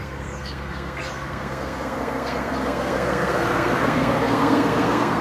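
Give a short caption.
Outdoor ambience of small birds chirping over a steady low engine hum.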